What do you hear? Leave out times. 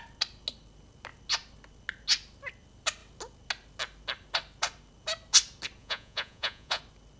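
Budgerigars chirping in a string of short, sharp calls.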